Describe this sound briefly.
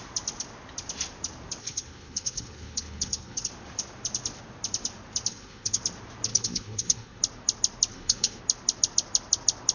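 Tiny, high-pitched peeps, most likely a hummingbird nestling begging to be fed.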